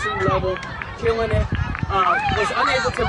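Indistinct chatter of several people talking over one another, with no single clear speaker.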